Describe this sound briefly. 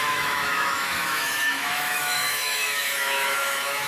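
Handheld angle grinder with a thin cutting disc slicing through a colour-coated steel tile roofing sheet, its whine rising and falling as the disc loads up in the cut.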